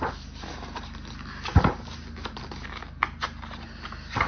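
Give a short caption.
Pages of a large art book being turned and handled by hand: scattered paper rustles and soft taps.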